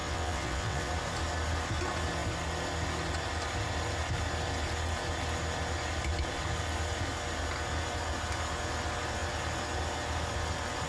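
KitchenAid Artisan tilt-head stand mixer running, its flat beater churning ground-beef meatloaf mix in the steel bowl: a steady motor hum with a few light knocks.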